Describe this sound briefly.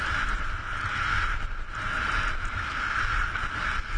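Wind buffeting the skier's camera microphone and skis hissing through deep powder snow on a downhill run, a steady rushing noise with a heavy low rumble.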